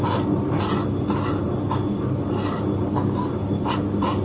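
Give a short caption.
Balloon whisk stirring dry granulated sugar in a stainless steel pan: irregular scratchy scrapes and light ticks as the wires drag through the grains and touch the pan, the sugar not yet melted.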